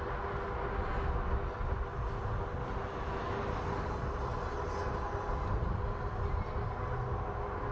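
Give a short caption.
Riding noise from a Lectric XP folding e-bike moving at a steady pace: wind rumbling on the microphone and tyre noise, with a steady whine held throughout.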